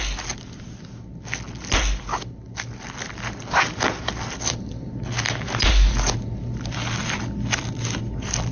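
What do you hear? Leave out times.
Large-cell plastic bubble wrap popped one bubble at a time between the fingers.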